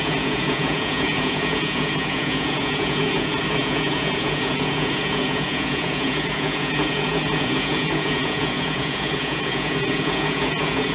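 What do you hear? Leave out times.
Small benchtop belt sander running steadily.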